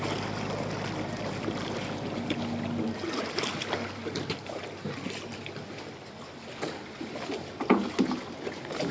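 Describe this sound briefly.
A gondola being rowed with a single long oar through a narrow canal: water moving against the hull and oar, with a few sharp knocks scattered through it, over a steady low hum.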